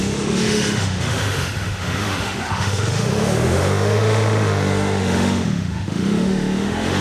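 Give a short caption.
Off-road motorcycle engines revving on the race track, their pitch rising and falling.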